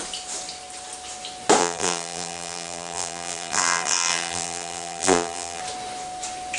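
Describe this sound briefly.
Metal tablespoon clinking and scraping against a stainless steel mixing bowl while stirring strips of beef in marinade.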